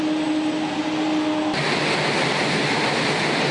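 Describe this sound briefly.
Car assembly-line machinery: a steady electrical hum with a clear pitched tone.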